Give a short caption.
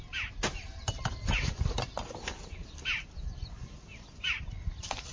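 A digging tool striking and cutting into earth in irregular blows while a foundation trench is dug by hand, with short bird chirps in between.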